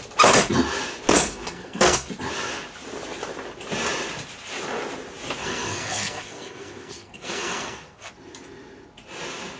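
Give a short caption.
Rubber gear squeaking and creaking in quick sharp strokes as the wearer moves.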